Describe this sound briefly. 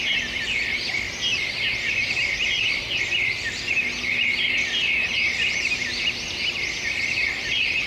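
A dense chorus of small birds chirping and twittering without a break.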